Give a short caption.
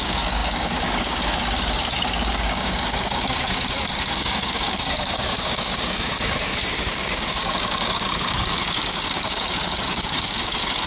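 Massey Ferguson tractor diesel engines running close by with a steady, rapid clatter.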